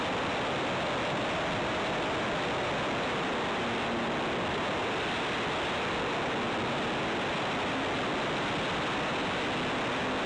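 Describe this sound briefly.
Loud, steady noise of an RC model Tiger Moth's motor and propeller with wind rushing past, picked up by a microphone on board the plane, with a faint tone that wavers slightly in pitch.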